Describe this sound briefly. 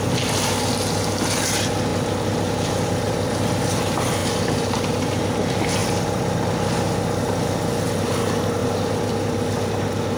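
Minced meat and potatoes sizzling in a metal pot, with a spoon stirring and scraping against the pot now and then.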